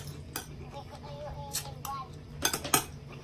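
Metal spoon and fork clinking and scraping against a ceramic bowl while eating: a series of sharp clinks, the loudest a little after two and a half seconds in.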